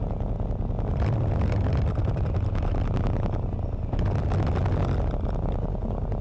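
Motorcycle engine running steadily at low speed, heard from on board the moving bike.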